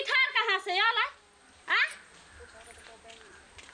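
A woman's high-pitched voice: a rapid run of speech-like vocalising for just over a second, then one short rising cry about two seconds in.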